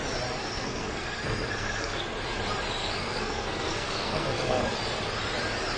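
Several Tamiya radio-controlled Euro truck models racing, their electric motors whining and rising and falling in pitch as they are throttled on and off, over a steady background hiss.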